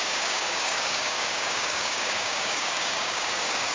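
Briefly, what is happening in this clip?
Heavy monsoon rain pouring down steadily on a tropical beach and palms, a dense even hiss.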